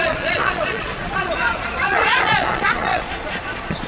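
Several people shouting and calling to each other at once across an open football pitch, the calls short and overlapping and too far off to make out, busiest about halfway through.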